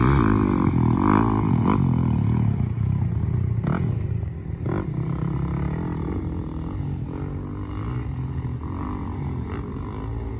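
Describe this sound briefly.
Dirt bike engines running and revving as the bikes ride, engine pitch rising and falling with the throttle.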